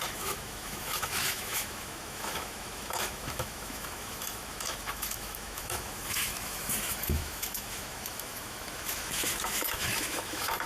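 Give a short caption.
Threaded metal 4-pin aviation connectors on camera cables being plugged into the sockets of a metal-cased vehicle DVR and screwed on by hand: scattered clicks, light metallic rattles and cable rustling.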